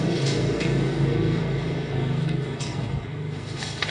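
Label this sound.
book pages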